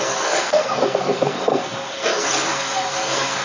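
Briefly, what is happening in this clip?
Pine boards knocking and scraping as they are handled and fitted into a wooden frame on a workbench. Scattered light knocks and short squeaks come first.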